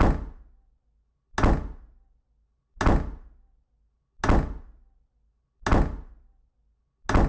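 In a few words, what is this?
thud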